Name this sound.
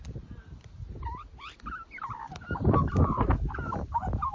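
magpie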